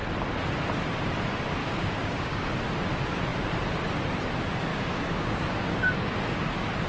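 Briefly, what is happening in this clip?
A large waterfall pouring at close range: a steady, unbroken rush of falling water.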